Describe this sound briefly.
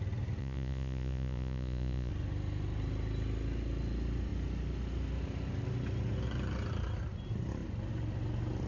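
A tuk tuk's small engine runs steadily, heard from aboard as it drives through town traffic, with other motorcycles and tricycles close by.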